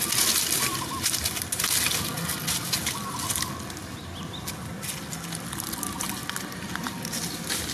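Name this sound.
leaves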